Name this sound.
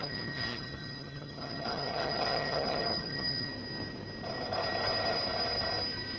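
telephone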